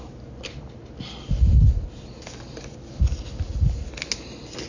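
Hands handling trading cards and foil card packs on a table: a low thump about one and a half seconds in, more soft thumps around three seconds in, and scattered light clicks and rustles.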